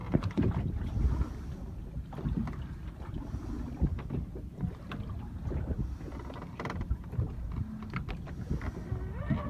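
Small boat sitting on a choppy sea: irregular knocks and slaps of water against the 5.3 m Polycraft hull, over a low wind rumble on the microphone.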